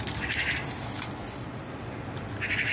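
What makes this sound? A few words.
kitten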